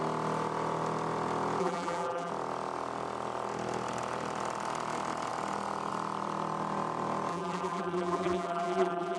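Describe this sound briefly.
Small outboard motor pushing a canoe, running steadily.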